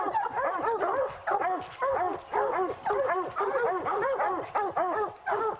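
A pack of English hounds barking treed, several dogs at once, with many overlapping barks every second and no break. It is the sign that the bear has been run up a tree.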